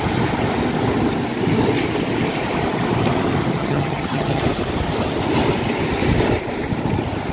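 Sea waves surging and washing over shoreline rocks in a steady rushing wash, with wind buffeting the microphone. The sound drops out for an instant near the end.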